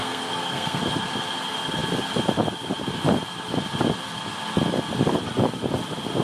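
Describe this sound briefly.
Irregular rustling and knocking of plastic bags and biscuit packets being handled as crackers are packed into bags by hand. Under it runs a steady motor hum with a thin high whine.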